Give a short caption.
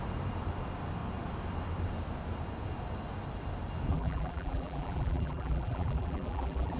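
City street traffic mixed with wind rumbling on the microphone.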